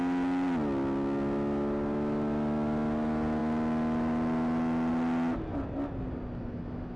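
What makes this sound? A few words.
motorcycle engine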